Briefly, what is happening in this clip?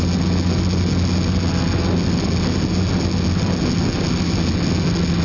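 Propellers and motor running steadily close to the microphone: a constant loud drone with a low, even hum.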